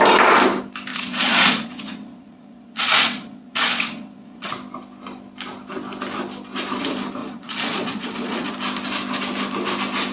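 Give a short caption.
Handling of steel pastry tubes and cialdoni shells on a parchment-lined metal baking tray: a few sharp metallic clinks and knocks, with soft scraping and rustling as a knife blade trims the pastry edges.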